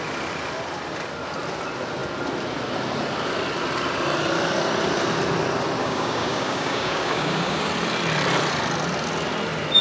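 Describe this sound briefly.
Street traffic noise.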